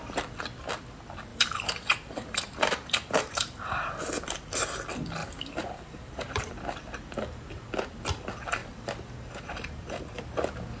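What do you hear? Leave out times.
Close-miked biting and chewing of chicken feet in chili broth, a steady run of sharp, crunchy clicks from skin and cartilage.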